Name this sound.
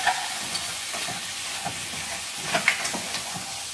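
frying pan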